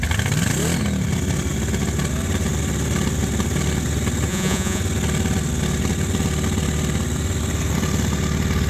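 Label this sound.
car engine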